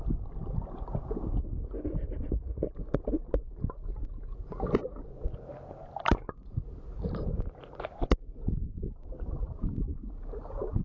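Seawater sloshing and gurgling around a camera moving in and out of the surface, with irregular sharp clicks and pops throughout.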